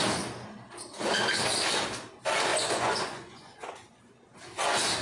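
Corrugated steel roll-up shutter door rattling as it is pulled down, in several loud runs of about a second each with short pauses between.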